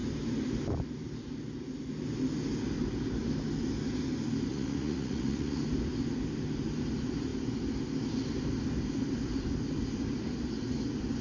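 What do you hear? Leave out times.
Boeing 777-9's GE9X turbofan engines running at low ground thrust.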